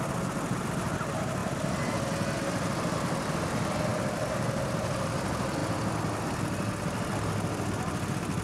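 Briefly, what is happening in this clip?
Go-kart engines running steadily on the track, a continuous mechanical drone with a faint wavering engine tone.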